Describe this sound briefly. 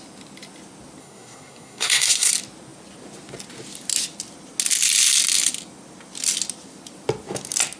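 Small mint candies rattling against the plastic of a toy vending-machine candy dispenser as they drop into its tray, in several short bursts.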